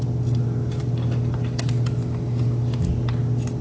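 Origami paper crinkling and clicking between the fingers as it is creased and pinched into shape: a scatter of small irregular ticks over a low steady hum.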